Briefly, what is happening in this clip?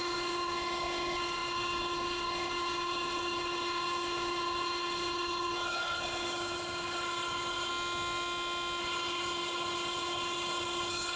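Small milling spindle running with a steady high whine as a fine end mill cuts into a Weller RT3 soldering iron tip.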